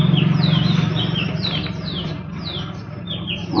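Small birds chirping over and over, short high notes that slide downward, about three a second, over a low steady hum that fades away about halfway through.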